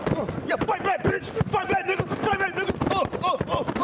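Padded boxing-glove punches landing as repeated dull thumps, many in quick succession, under laughter and other voices.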